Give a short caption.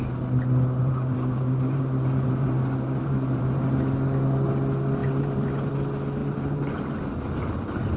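2019 VW Golf R's Stage 2-tuned turbocharged 2.0-litre four-cylinder engine running on a race track.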